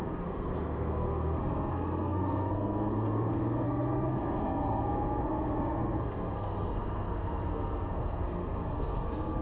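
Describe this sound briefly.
Honda Gold Wing's flat-six engine running under way, with wind and road noise. The engine note climbs steadily.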